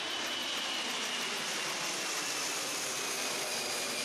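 Boeing C-17 Globemaster III's four turbofan jet engines at high power as it climbs away, a steady roar with a high whine that slowly falls in pitch.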